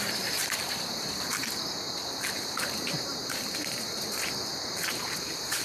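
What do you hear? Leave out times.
Steady high-pitched insect drone, with irregular short clicks and scuffs of footsteps on a wet, muddy dirt track.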